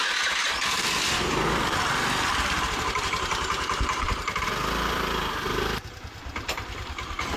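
Small motor scooter engine running as the scooter rides up and slows to a stop. The sound gets noticeably quieter about five and a half seconds in.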